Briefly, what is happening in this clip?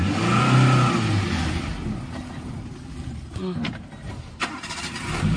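Maruti Suzuki Gypsy's petrol engine revving up and falling back as the 4x4 crawls over rocks.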